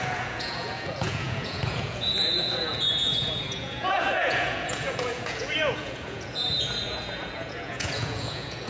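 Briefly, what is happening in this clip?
Indistinct chatter of players and spectators echoing in a large gym, with occasional thuds of a volleyball bouncing on the court floor and a few brief high squeaks.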